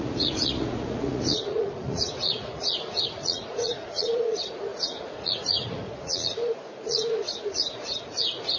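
Birds chirping: short, high chirps repeating several times a second, with a few short low notes beneath them.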